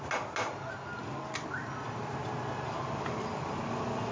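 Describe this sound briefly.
Metal utensils clicking and tapping on a flat-top griddle as shawarma is cooked.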